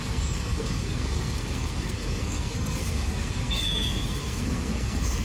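Steady low outdoor rumble, with faint high bird chirps a few times and one short whistled note about three and a half seconds in.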